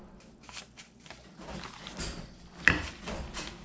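Paper rustling and sliding as a paper pattern and a sheet of graphite paper are handled over a wooden board, with a sharp knock about three seconds in.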